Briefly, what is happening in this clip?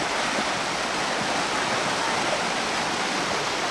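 Creek water rushing steadily, the stream running high.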